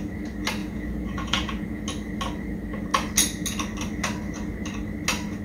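Light, irregular metallic clicks and taps of a spanner and small fittings as a carburettor fuel inlet fitting is lined up and tightened, over a steady low hum.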